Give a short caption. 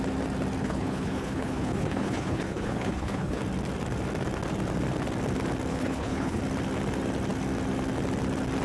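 Light high-wing airplane's engine and propeller running in flight, heard from the cabin with the door and window open, so heavy wind noise rushes over the microphone.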